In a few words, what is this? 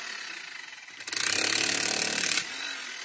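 demolition hammer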